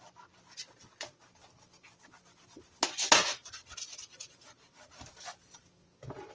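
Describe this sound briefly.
Bristle dish brush scrubbing a wet, soapy countertop: stretches of fast back-and-forth scrubbing strokes, broken by a few sharp knocks.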